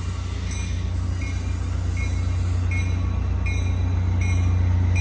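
Caltrain EMD F40PH diesel locomotive running into the station with its train, a steady deep diesel hum growing louder as it approaches. A short ringing tone repeats about every three-quarters of a second, the locomotive's bell ringing on arrival.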